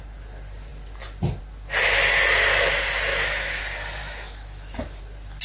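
A soft thump, then a long breathy exhale that starts loud and fades away over about two seconds, and a sharp click near the end.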